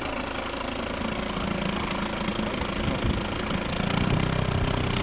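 Small 5 hp Mercury outboard motor running steadily, pushing an inflatable boat along; it grows somewhat louder about three and a half seconds in.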